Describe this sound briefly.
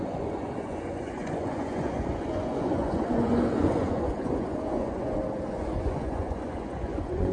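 Sea waves washing and splashing over the rocks of a rocky shoreline, a steady rush of water.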